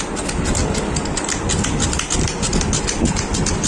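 Salad being tossed and mixed in a bowl: rapid, irregular clicking and rattling, several clicks a second.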